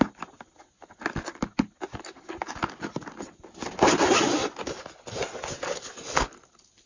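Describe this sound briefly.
Hands handling a stiff gold metallic plastic shell-shaped pouch: crinkling and rustling with scattered clicks and taps.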